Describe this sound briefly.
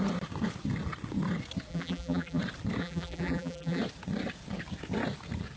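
Dog growling in play during a game of tug-of-war over a toy: a continuous run of low, rough growls.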